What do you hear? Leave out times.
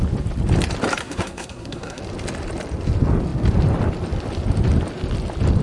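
Mountain bike rolling over a loose gravel track: a steady rumble of tyres on stones, broken by many sharp knocks and rattles as the bike jolts over the rough surface, with wind buffeting the microphone.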